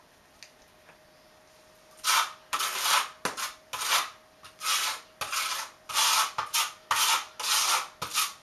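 Notched steel trowel scraping acrylic tile adhesive (pre-mixed mastic) across a cement floor in short back-and-forth strokes, about two a second, starting a little under two and a half seconds in.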